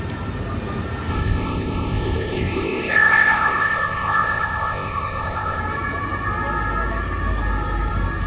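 Emergency-vehicle siren alternating between two steady notes, growing louder about two and a half seconds in, over low traffic rumble.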